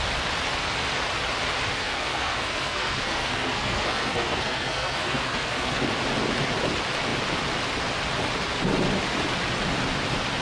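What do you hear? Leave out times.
Rain falling steadily throughout.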